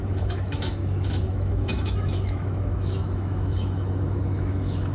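Small clicks and clinks of someone eating by hand from a plate, scattered through the first half, over a steady low hum.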